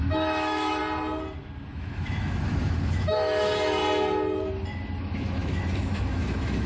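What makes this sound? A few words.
train horn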